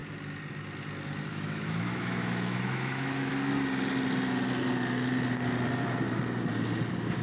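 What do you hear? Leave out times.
Diesel tractor engine running steadily under load, hauling a loaded trolley of earth.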